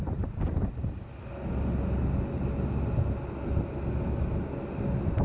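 Steady low rumble of wind buffeting the microphone, dipping briefly about a second in, with a few faint knocks.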